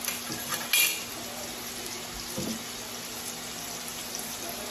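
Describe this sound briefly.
Kitchen utensils knocking on a countertop and wooden cutting board.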